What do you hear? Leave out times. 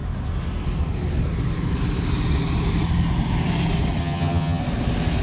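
Steady low engine hum under a rushing noise that slowly grows louder.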